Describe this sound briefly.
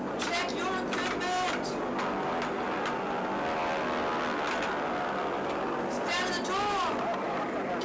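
Aircraft engines droning loudly and steadily, heard from inside the cabin.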